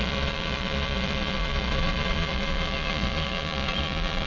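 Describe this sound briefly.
Steady electrical mains hum with many overtones on a nest camera's audio feed, over a low rumbling noise, with a few brief clicks.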